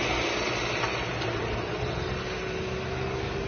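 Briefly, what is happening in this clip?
Aircraft engine drone passing overhead.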